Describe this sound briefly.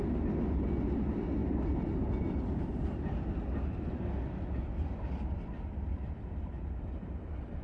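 Freight train of covered grain hopper wagons rolling past: a steady low rumble of steel wheels on rail with faint clicks.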